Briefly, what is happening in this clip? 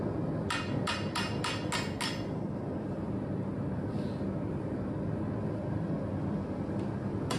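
Blacksmith's hand hammer striking red-hot coil-spring steel on an anvil, forging a knife blade.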